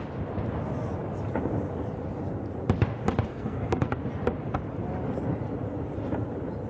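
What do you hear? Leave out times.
Fireworks display.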